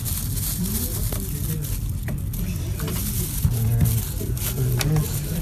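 Used thermal-transfer ribbon film crinkling and rustling as it is pulled and slid off a Zebra ZT410 label printer's spindles. A few sharp clicks come from the printer parts being handled.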